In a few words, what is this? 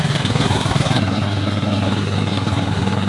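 lawn mower engine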